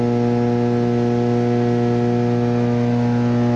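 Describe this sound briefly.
Steady electrical hum of medium-voltage substation power equipment: a low drone with several steady higher tones above it that swell and fade slightly.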